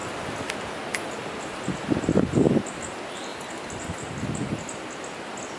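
Strong wind blowing through bare trees, a steady rush with gusts rumbling on the microphone about two seconds in and again near the end. Two sharp clicks come in the first second or so.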